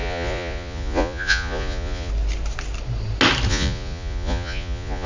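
Scattered light clicks and taps of painting tools being handled, with one sharper click about three and a half seconds in.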